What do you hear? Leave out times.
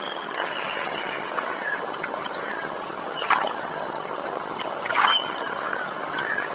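Sea waves washing and splashing over shoreline rocks, with now and then a sharp splash.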